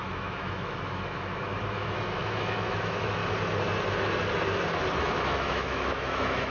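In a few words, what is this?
wheel loader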